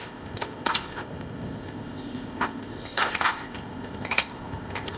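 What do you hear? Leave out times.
Sharp plastic clicks and rattles of wiring-harness connectors and clips being handled and worked loose in a car's engine bay.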